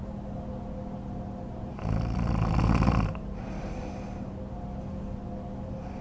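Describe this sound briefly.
A woman snoring in her sleep.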